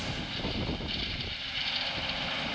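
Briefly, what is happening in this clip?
A farm vehicle's engine running steadily under way, a constant low engine hum with no break.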